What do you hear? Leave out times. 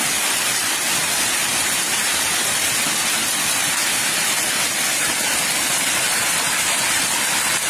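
Heavy rain falling steadily, a dense even hiss with no let-up.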